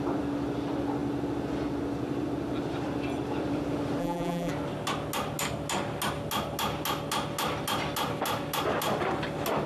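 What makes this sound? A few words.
hammer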